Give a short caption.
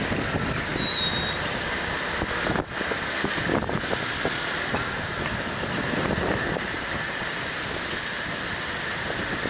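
Wind rushing over the microphone of a moving motor scooter, with the scooter's engine and street traffic running underneath.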